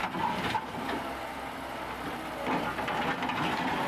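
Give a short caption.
Case 1845B skid steer's engine running as the machine drives and turns.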